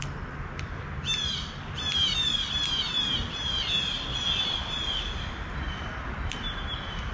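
Northern cardinal singing a run of quick, down-slurred whistled notes, about three or four a second, for roughly four seconds, then a couple of further slurred notes near the end. A few sharp chip notes come before and after the run.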